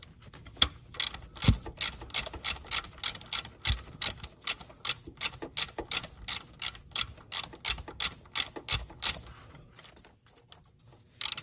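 Socket ratchet wrench clicking in a steady run of about three or four clicks a second as it is swung back and forth on an engine bolt. The run stops about nine seconds in, and a short burst of clicks follows near the end.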